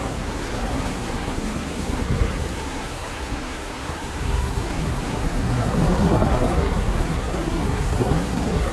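Steady rain-like noise with a low rumble, like rolling thunder, that swells louder about four and a half seconds in.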